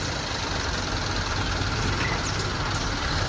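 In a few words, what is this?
truck engine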